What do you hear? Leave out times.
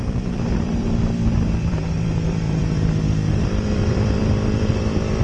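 Paton 500 GP racing motorcycle engine at race pace, heard onboard.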